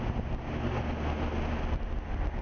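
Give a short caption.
Outdoor unit of a 2011 Aire-Flo 13 SEER heat pump running in heat mode just after start-up. The compressor gives a steady low hum, and the condenser fan adds a rushing of air.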